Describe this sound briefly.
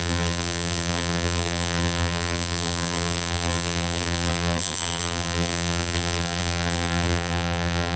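A wok of clams in broth boiling hard on a gas burner: a steady bubbling and burner noise, with a few sharp clinks of a metal ladle against the wok.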